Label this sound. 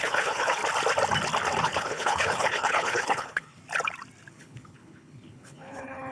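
pouring water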